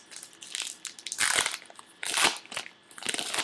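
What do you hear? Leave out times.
Wrapper of a 2013 Topps Archives baseball card pack being torn open and crinkled by hand.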